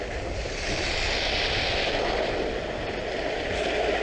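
Trikke Skki ski blades scraping and hissing over hard, cold snow while carving downhill, the hiss swelling about a second in during a turn.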